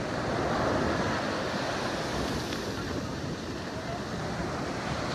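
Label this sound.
ocean waves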